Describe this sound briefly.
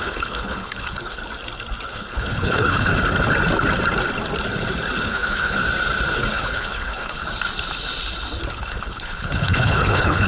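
Scuba diver breathing through a regulator underwater.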